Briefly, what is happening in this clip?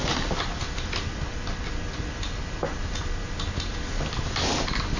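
Typing on a computer keyboard: irregular keystroke clicks in short scattered runs.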